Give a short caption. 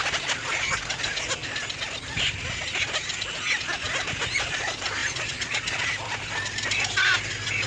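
Many birds calling at once: a steady chatter of short, harsh calls.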